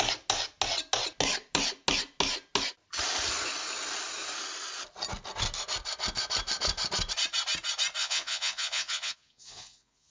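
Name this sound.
drill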